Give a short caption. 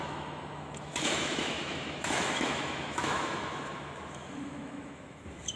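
Badminton rackets hitting a shuttlecock back and forth in a rally.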